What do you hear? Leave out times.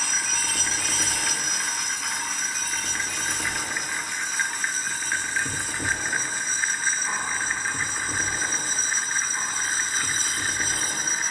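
Sustained ambient drone with a dense metallic shimmer of many high ringing overtones, as from a gong played in a continuous wash, over a soft, slowly pulsing low end.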